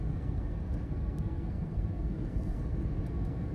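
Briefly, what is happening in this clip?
Cabin noise of an Airbus A321 in flight at low altitude: a steady roar of engines and airflow, with one thin whine that slowly drops a little in pitch.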